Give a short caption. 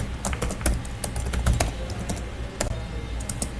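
Typing on a computer keyboard: irregular key clicks and Enter presses in short runs with pauses, over a faint low hum.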